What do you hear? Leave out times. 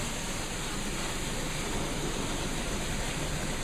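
Pressure washer wand spraying a jet of water onto a car's engine bay, a steady rushing spray with no break.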